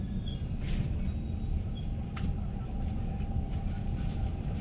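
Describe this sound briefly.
Cabin noise of an MTR Kwun Tong line Q-Train, a CRRC Qingdao Sifang-built metro train, pulling away from a station.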